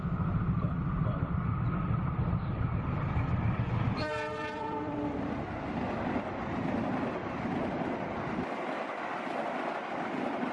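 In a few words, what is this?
passenger train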